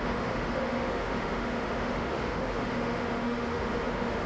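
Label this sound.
machinery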